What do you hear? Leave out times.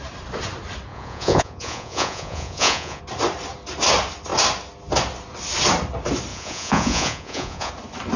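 Foil-faced rigid foam insulation boards (Kingspan Therma) being cut and fitted.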